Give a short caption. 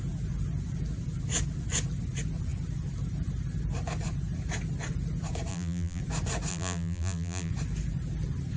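A pen scratching quick, irregular sketching strokes on sketchbook paper, in short bursts with pauses between, over a steady low hum.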